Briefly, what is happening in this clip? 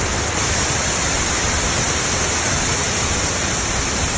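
Steady rushing roar of water sheeting down the tall walls of the Gerald D. Hines Waterwall fountain.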